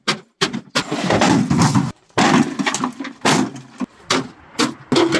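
A sheet-metal microwave oven being smashed apart for scrap: about ten sharp metal bangs and crunches as it is stamped on and struck, with panels clattering and scraping as they are torn loose.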